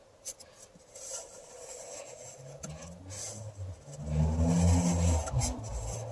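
Felt-tip marker drawn across paper in long strokes, a faint scratchy rubbing that comes and goes stroke by stroke. A faint low hum sits under it about halfway through.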